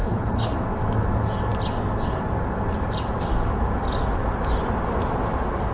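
Steady low rumble of outdoor street ambience, with short, high chirps or ticks coming irregularly about every half second.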